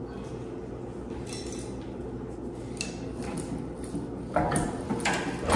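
Light metal clinks and taps, then a few sharper knocks near the end, the loudest just before it ends, as a direct-drive furnace blower motor is lowered into its sheet-metal blower housing and squirrel cage wheel.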